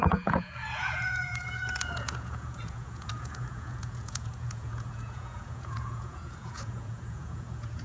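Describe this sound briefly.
A rooster crowing.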